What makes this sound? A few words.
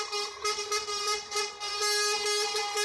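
air horn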